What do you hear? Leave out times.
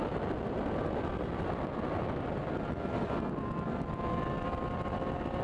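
Honda Hornet 600's inline-four engine running steadily at highway speed, heard from a camera mounted on the motorcycle, under heavy wind noise on the microphone. The engine note drifts a little up and down as the throttle changes.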